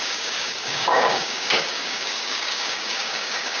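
Thin pancake batter sizzling steadily in two hot frying pans, a continuous high hiss.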